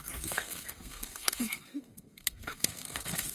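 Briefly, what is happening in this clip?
Two dogs play-wrestling on dirt and gravel: several short dog vocal sounds, with paws scuffling and scraping on the ground.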